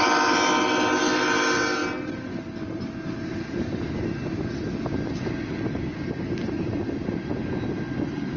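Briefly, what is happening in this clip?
Freight train passing behind CN diesel locomotives. The lead locomotive's air horn sounds the grade-crossing signal, long, long, short, long, over the engines' rumble. After the last blast the cars roll by with a steady wheel rumble.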